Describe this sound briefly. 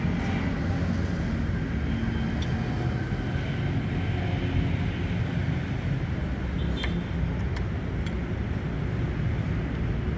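Steady low rumble of background noise.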